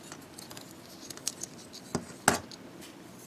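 Small hard-plastic parts of a Bandai G-Frame Duel Gundam Assault Shroud figure being handled and fitted together: light clicks and scrapes, with two sharper clicks close together about two and a half seconds in, the second the loudest.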